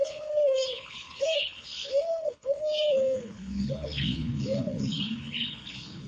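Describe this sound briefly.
Small birds chirping over and over while a dove coos in short, repeated arching notes.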